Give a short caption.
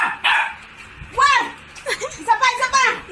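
Puppy barking and yelping in several bursts of calls that rise and fall in pitch.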